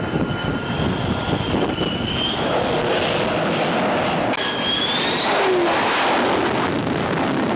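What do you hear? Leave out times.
Fighter jet engines on an aircraft carrier's flight deck: a loud, steady jet roar with a high turbine whine that rises and falls, cutting abruptly from one shot to the next.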